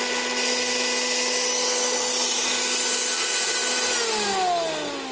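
Euromil Compact electric grain mill's 1 kW high-speed motor running empty with a steady whine. About three and a half seconds in it is switched off, and the pitch falls as it spins down.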